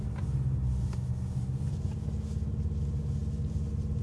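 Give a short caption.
Car engine and tyres heard from inside the cabin, a steady low drone while driving slowly over a snow-covered dirt track.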